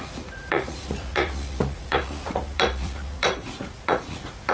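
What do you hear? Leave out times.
Stropping a hewing hatchet's steel bevel with a tulip poplar wood paddle charged with polishing compound.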